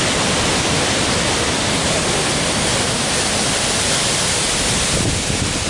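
River rapids: white water rushing over rocks in a loud, steady rush.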